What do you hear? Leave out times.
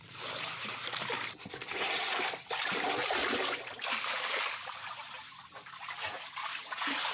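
Water splashing and sloshing as a person swims in a small pool, the splashes swelling and fading in uneven surges with each stroke.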